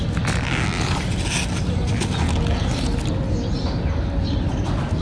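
Steady low outdoor rumble with scattered faint scratches and rustles from a kitten's paws and a grass stalk on concrete as it crouches and pounces.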